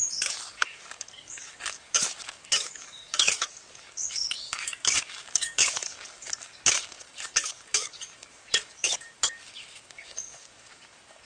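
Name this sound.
cookware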